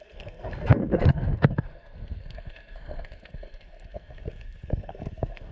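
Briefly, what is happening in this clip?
Underwater sound picked up by a camera below the surface: a steady crackle of short clicks.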